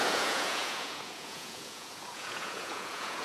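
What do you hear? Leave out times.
Small storm-stirred waves breaking and washing up a sandy beach, a rushing surf that swells and fades in several slow surges, with some wind.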